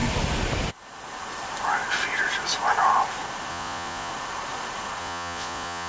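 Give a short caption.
Men whispering over a steady hiss.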